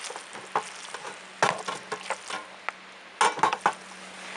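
A spoon stirring risotto and sausage in a camping frying pan, scraping and knocking against the metal pan in scattered clinks. The sharpest knocks come about one and a half seconds in and again around three and a half seconds, over a faint steady low hum.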